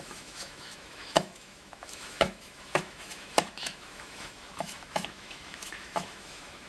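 A baby's hand slapping a wooden high chair tray: about seven sharp, irregular knocks.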